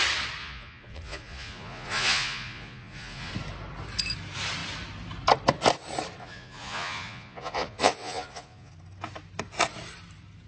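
Hand work on an electric-car battery pack: rustling swells and a scatter of sharp metallic clicks and clinks from gloved hands and a tool on the pack's wiring and fasteners, the clicks bunched about halfway through and again a little later.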